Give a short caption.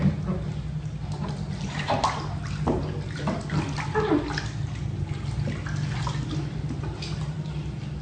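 Bathwater sloshing and splashing as a person moves and turns over in a partly filled bathtub.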